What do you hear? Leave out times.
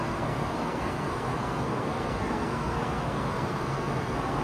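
Steady mechanical rumble with a constant low hum, unchanging throughout.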